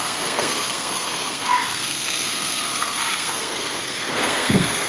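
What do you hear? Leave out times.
Pressure-washer wand shooting a high-pressure jet of water onto a pickup truck's body, windshield and wheels: a continuous hissing spray that swells and eases as the jet moves across different surfaces.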